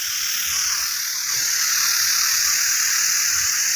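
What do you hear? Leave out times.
Sprayer nozzle hissing steadily as it sends out a fine mist of foliar spray over bitter gourd vines.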